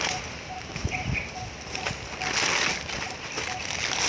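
Gloved hands rustling dry leaves and crumbly soil at a planting hole, in a few short scuffs, the longest a little past halfway. Behind it a bird repeats a single short note about twice a second.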